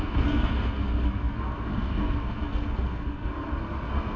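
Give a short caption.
Motorcycle running under way through city traffic, a steady low engine and road noise that rises and dips a little with the throttle.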